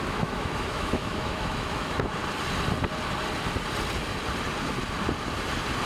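Steady road and wind noise of a moving car heard from inside, with a few light clicks scattered through it.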